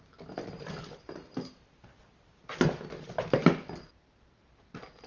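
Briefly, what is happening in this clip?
Kittens playing in a cardboard box: irregular bursts of scuffling, scratching and thumps on the cardboard as they pounce and bat a small ball toy around, with short quiet gaps between.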